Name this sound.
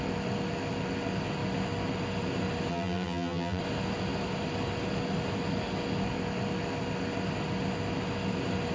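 welding arc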